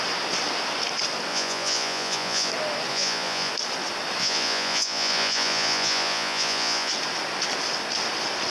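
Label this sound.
footsteps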